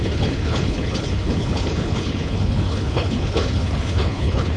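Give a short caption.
Freight train of empty log cars rolling past: a steady rumble of steel wheels on rail, with scattered clicks as the wheels cross rail joints.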